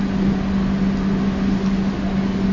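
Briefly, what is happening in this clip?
Steady low hum with room noise, no speech.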